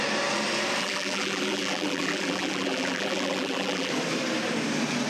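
A field of winged sprint cars racing in a pack, their 360-cubic-inch V8 engines at full throttle in a steady, loud, blended din.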